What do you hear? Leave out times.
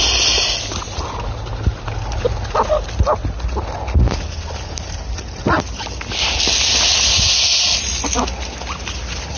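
A plastic scoop digging into a barrel of grain.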